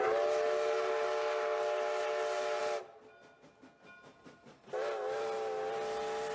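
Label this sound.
steam locomotive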